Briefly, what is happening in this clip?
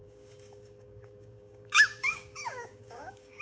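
Pomeranian puppy whining and whimpering in short high-pitched cries.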